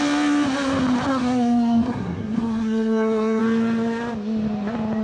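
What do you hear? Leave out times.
Racing car engines revving hard under acceleration, the pitch climbing and dropping with each gear change, one car after another with abrupt cuts between them.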